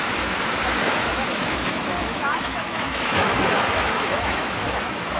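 Open sea water washing and lapping against the boat, with wind gusting on the microphone; a steady rushing wash throughout.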